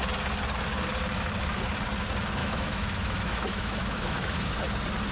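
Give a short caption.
Boat engine running steadily, a constant low hum, with a few sharp knocks over it.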